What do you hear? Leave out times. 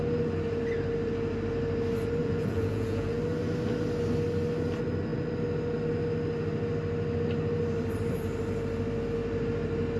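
Hidromek HMK 102S backhoe loader's diesel engine running steadily under digging load, heard from inside the cab, with a constant high whine over the low engine rumble as the backhoe arm digs.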